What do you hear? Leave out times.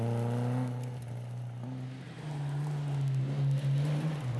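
Rally car engines revving hard on a gravel stage, the pitch climbing and dropping again and again with gear changes and lifts off the throttle, with tyre noise on the loose gravel.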